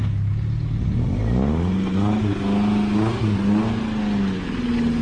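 Off-road 4x4's engine revving under load as it pulls through mud: the pitch climbs about a second in, rises and falls through the middle, then holds higher near the end.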